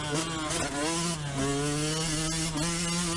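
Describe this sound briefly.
Yamaha YZ125's 125 cc two-stroke single-cylinder engine revving hard while ridden, its pitch climbing through each gear and dropping again at the shifts and when the throttle is rolled off.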